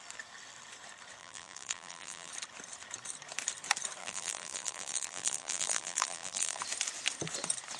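A horse's hooves stepping through a sand arena at a walk, a stream of soft, irregular footfalls that grow louder about halfway through as the horse comes closer.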